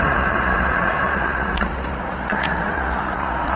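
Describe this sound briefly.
Street traffic and road noise heard from a moving bicycle.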